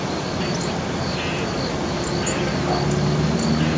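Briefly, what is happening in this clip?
Insects chirping in a steady, evenly pulsing high trill over a background hiss, with a few brief, faint high chirps.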